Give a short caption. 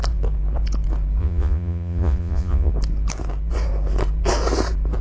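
Biting and chewing a hard-shell-coated ice cream bar: the shell cracks and crunches in many small clicks, with a few louder bites spread through. A steady low hum runs underneath.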